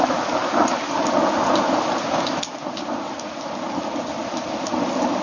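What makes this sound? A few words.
thunderstorm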